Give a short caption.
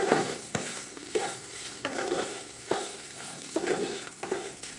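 A spatula stirring and turning cooked rice in a hot non-stick kadai, with repeated irregular scraping strokes against the pan over a faint, steady sizzle of oil. This is the boiled rice being mixed into the fried spices, nuts and dal for lemon rice.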